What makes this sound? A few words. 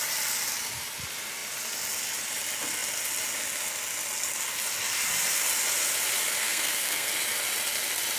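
frying chicken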